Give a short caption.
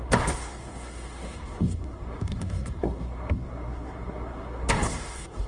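Wooden knocks and taps as a pine panel is handled and set against the pine case of a blanket chest.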